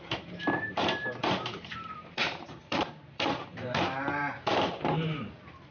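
Sharp knocks in an irregular run, roughly one every half second, from workshop work on an aluminium-trimmed hardcase panel. A short mooing call sounds about four seconds in.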